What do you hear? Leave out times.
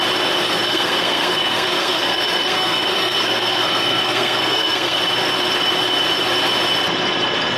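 Metal lathe running steadily, its spindle and gearing giving a continuous whine, while a carbide insert takes a turning cut along a steel shaft.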